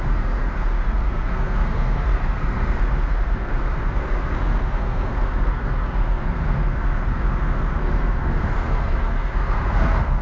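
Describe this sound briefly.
A car driving on a city street: the engine and tyres give a steady low rumble.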